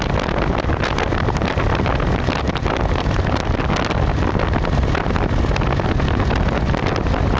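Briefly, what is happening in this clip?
Victory Vision motorcycle cruising at a steady road speed: its V-twin engine runs evenly beneath loud wind rushing over the microphone behind the windshield.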